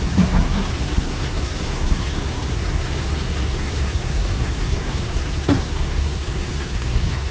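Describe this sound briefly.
Steady rain falling in a storm, an even hiss over a low rumble.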